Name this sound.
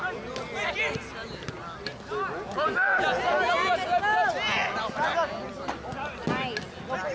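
voices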